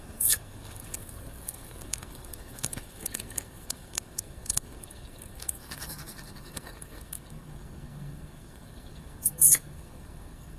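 Nestlings begging in the nest: thin, very high squeaks, two near the start and a loud one about nine seconds in, with a run of short faint ticks in between.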